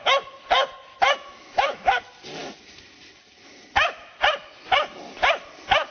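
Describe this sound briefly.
Finnish Spitz bay-barking at game hidden in cover.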